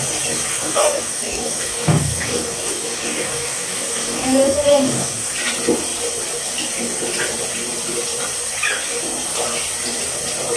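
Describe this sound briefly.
Water splashing and dripping as a pug is washed by hand on a tiled shower floor, with a few small knocks.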